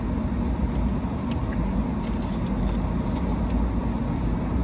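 Steady low rumble of a car idling, heard from inside the cabin, with a few faint light clicks over it.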